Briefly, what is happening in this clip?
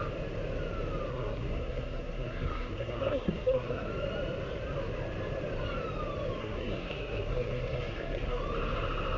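Steady muffled rustle and rumble on a body-worn police camera microphone.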